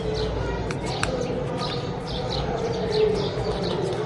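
Small birds chirping over and over in short falling notes, with a low wavering tone underneath. A couple of soft clicks of paper being folded come about a second in.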